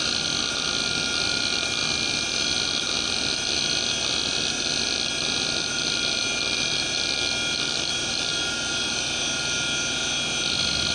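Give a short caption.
A Fuji Electric FK319A-240R 240 MB hard drive (1993) runs a seek test, its head actuator sweeping back and forth in a rapid, continuous run of seek ticks. Under the ticks is the steady whine of the spindle, whose bearings are worn and noisy.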